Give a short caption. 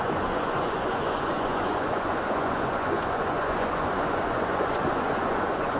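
A rocky forest stream rushing over rock ledges and small riffles, a steady even rush of water.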